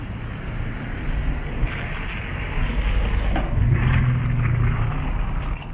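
Street traffic noise with an engine running close by: a low, steady hum that comes up a little past halfway and fades after about a second and a half.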